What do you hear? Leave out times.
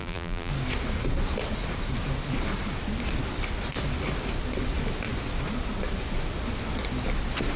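Paper towel rubbing and wiping over the plastic end piece of a Sub-Zero refrigerator dairy compartment.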